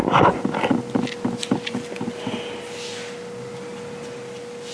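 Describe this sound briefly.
A steady, pure hum at a single pitch throughout.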